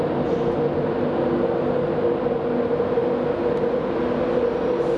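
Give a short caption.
Class 91 electric locomotive passing slowly, with a steady hum of several held tones that stays at one pitch.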